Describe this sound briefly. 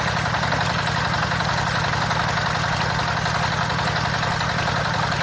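Small motor of a homemade mini water pump running steadily, a low even hum.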